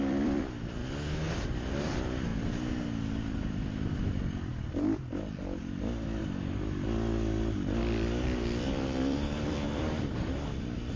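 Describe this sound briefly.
KTM 250 SX-F motocross bike's single-cylinder four-stroke engine revving hard and backing off over and over as it is raced around a dirt track, the pitch climbing and dropping with each burst of throttle. A few sharp knocks from the bike over the bumps.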